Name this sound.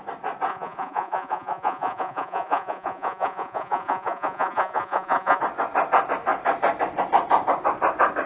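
model locomotive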